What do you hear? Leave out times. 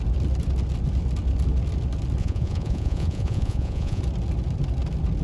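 Steady in-cabin noise of a car driving on a wet road in heavy rain: a low rumble of tyres and road, with rain pattering on the roof and windscreen.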